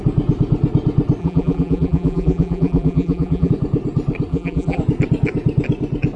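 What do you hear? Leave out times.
Small boat engine idling, a steady, rapid, even putter.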